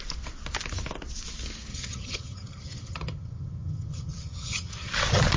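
Hand tools and pieces of electrical wire being picked up and handled: scattered light clicks, clinks and rustles, getting busier and louder near the end.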